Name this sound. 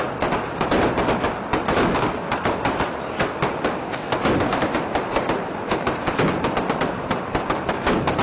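firecrackers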